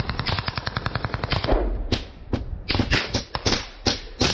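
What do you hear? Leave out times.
Assault rifle fired at close range.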